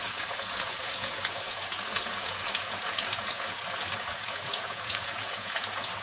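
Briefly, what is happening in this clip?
Banana flower and chana dal vada deep-frying in hot oil: a steady sizzle with fine crackling.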